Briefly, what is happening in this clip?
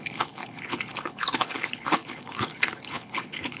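Crunching and chewing of crispy deep-fried king prawns, close to the microphone: dense crackling of the batter as it is bitten and chewed.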